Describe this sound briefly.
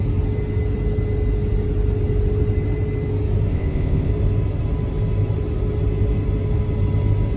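Case IH 8230 combine harvester running steadily while cutting soybeans: a constant low engine drone with faint steady whines that come and go over it.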